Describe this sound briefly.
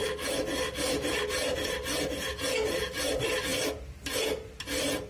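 Flat steel hand file rasping back and forth across the flat top of a steel axe head held in a vise, stroke after stroke.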